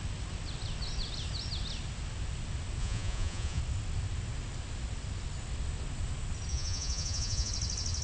Grass Lake Sanctuary - Pond Sounds 2
Sitting on the dock, tree leaves and animal sounds...